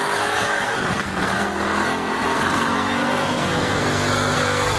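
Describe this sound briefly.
Competition burnout car's engine held at high revs while its rear tyres spin on the pad. The revs drop and climb again several times.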